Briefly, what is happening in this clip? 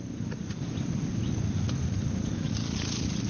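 Outdoor ambience with a steady high insect drone throughout.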